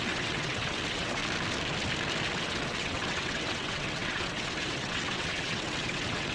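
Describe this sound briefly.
Heavy rain falling steadily, with water spilling from a downspout into a rain barrel.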